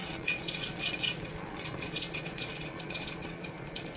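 Mustard seeds popping in hot coconut oil under a glass pan lid: an irregular crackle of sharp clicks as the seeds burst and spit against the lid. This is the tempering stage, where the seeds splutter before anything else goes in.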